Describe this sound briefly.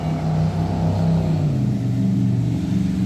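Motorboat engines running on the water, a low steady drone whose pitch slowly falls.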